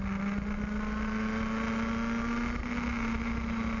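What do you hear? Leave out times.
Rotax Max 125cc single-cylinder two-stroke kart engine heard onboard at race pace.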